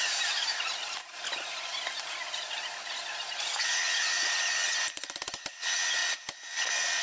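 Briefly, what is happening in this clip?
Workshop power-tool noise.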